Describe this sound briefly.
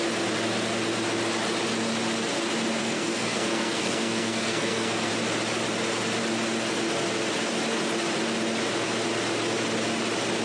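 New York City subway train at the platform, first a steady hum while it stands.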